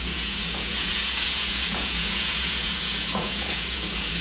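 Sausages sizzling steadily in a frying pan, with a few faint clicks of a utensil against the pan.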